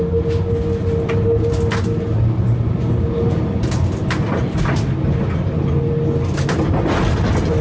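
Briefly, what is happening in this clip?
Two-axle Gotha T57 tram pulling away and running on its rails, heard inside the driver's cab.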